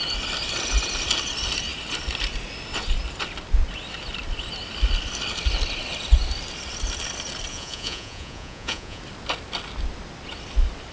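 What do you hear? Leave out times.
Brushed electric motor and gear drive of an Arrma Senton 4x4 RC short course truck on a 2S LiPo, whining as it repeatedly speeds up and slows down, with a few sharp clicks.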